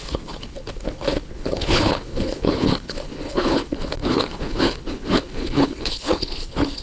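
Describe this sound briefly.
Close-up crunching of a block of soft shaved ice being bitten and chewed: a dense, continuous run of crackly crunches from the teeth breaking the packed ice.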